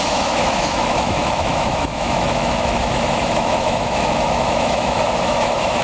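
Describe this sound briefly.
Freight train rolling past, a loud, steady rumble of wheels and cars on the rails.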